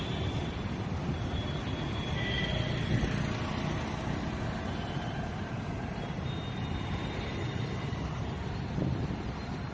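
Steady street traffic: the continuous rumble of motor scooters and other vehicles passing on a city road, with a few faint brief higher tones over it.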